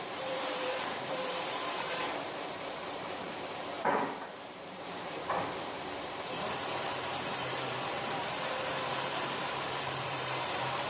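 A large circular saw running with a steady whine, cutting through wood in a few short passes early on and one long cut through the second half. Two sharp knocks come near the middle.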